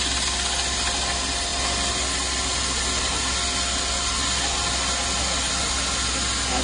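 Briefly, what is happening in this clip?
Compressed-air hissing from an automatic mattress-protector sewing machine.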